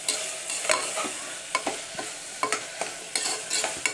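Slotted metal spatula scraping and knocking against the inside of a pressure cooker, about twice a second, while double beans with onion and tomato are stirred and sautéed over a steady sizzle of frying oil.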